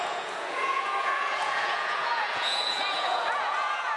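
Gym crowd noise at a youth basketball game: spectators talking and calling out in a large echoing hall, with a basketball bouncing on the hardwood court. About two-thirds of the way through comes one short, high referee's whistle.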